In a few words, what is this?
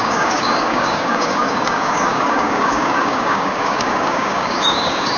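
birds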